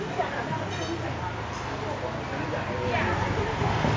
Siwei St., Yonghe Dist., New Taipei City - In the market
In the market, Sony ECM-MS907, Sony Hi-MD MZ-RH1
New Taipei City, Taiwan, 21 January